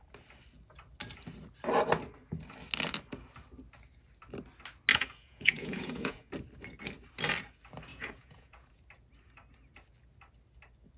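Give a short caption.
Small metallic clicks and clinks of steel tweezers and a screwdriver working on a Seiko 6139 chronograph movement as it is taken apart, with parts set down.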